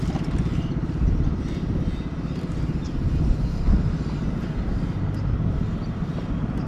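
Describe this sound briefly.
A boat's engine running steadily, with a few light clicks and knocks over it.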